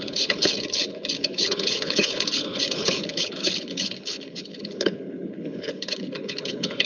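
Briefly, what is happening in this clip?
Socket ratchet clicking in quick runs as it tightens an oil-pan drain plug back in.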